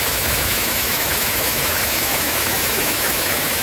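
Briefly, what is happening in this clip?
Many water jets of a dancing fountain falling back into their pool: a steady, unbroken rush of splashing water.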